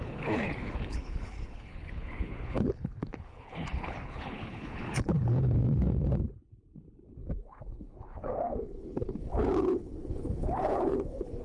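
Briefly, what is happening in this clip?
Water sloshing and splashing over a camera's microphone in choppy surf, mixed with wind noise on the mic.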